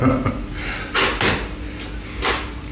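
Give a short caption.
Small sounds from a man at a desk between lines: breaths and short vocal noises, with sharp rustles and taps of paper being handled.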